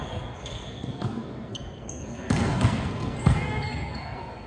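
Indoor volleyball play on a gym court: sneakers squeak on the floor several times, and the ball is hit with sharp smacks about two and a half and three and a half seconds in, the second the loudest, with players' voices underneath.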